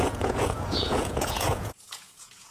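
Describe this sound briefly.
Bites and chewing of soft, powdery white snowflake ice: a run of close, crisp crunches.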